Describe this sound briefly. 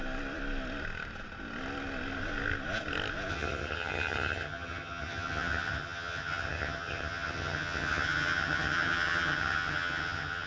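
Enduro motorcycle engine running close up, its revs rising and falling continuously on a rough dirt trail, with a few brief drops as the throttle is rolled off.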